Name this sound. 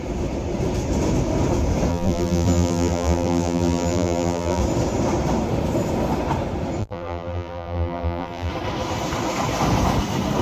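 metro train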